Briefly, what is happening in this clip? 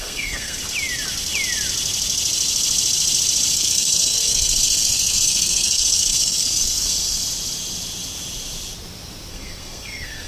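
Outdoor nature ambience.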